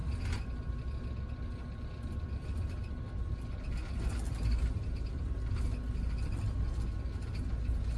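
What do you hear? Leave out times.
Scania double-decker coach cruising on the highway, heard inside the upper-deck cabin: a steady low rumble of engine and road with a faint steady whine, and light clicks and rattles now and then.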